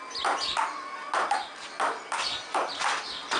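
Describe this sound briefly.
Table tennis rally.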